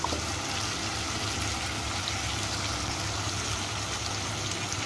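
Chicken feet in their braising sauce simmering and sizzling in a pot on a gas burner, a steady hiss with faint crackles. There is one short click just after the start.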